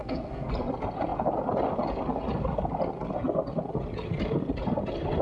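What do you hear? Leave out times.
Wind buffeting the microphone in paramotor flight: a rough, uneven low rumble with no clear engine tone standing out.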